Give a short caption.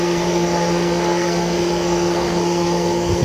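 Water pump of a solar-panel cooling setup running with a steady hum. It runs a little louder because a filter has been fitted in front of it.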